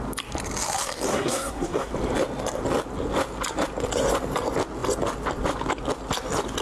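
Close-miked chewing of fatty, skin-on pork belly in chili oil: a continuous run of quick mouth clicks and smacks.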